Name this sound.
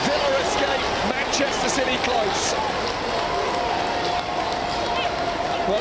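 crowd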